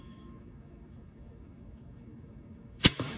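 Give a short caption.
A steady high-pitched insect chorus in woodland.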